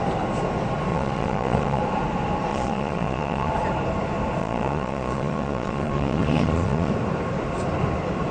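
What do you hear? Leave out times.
Inside a Keihan Main Line train running at speed: a steady rumble of wheels on rail with a constant hum and a few faint clicks.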